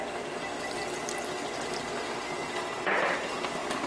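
Orange juice poured from a small glass bowl into cake batter in a glass mixing bowl. About three seconds in there is one sudden knock.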